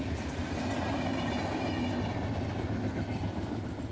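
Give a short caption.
An Indian Railways WAP-7 electric locomotive and its passenger coaches pass close at speed.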